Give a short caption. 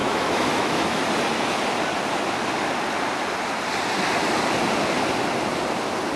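Small ocean waves breaking and washing up a sand beach and over rocks, a steady rush of surf that swells and fades with each wave.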